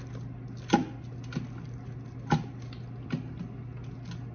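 A silicone scraper stirring thick, creamy dip in a stainless steel pressure-cooker pot, knocking sharply against the pot's side several times, loudest about one and two and a half seconds in. A steady low hum runs underneath.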